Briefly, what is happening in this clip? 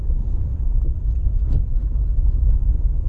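Off-road vehicle driving a dirt mountain road: a steady low engine and drivetrain rumble with tyre noise and scattered small knocks.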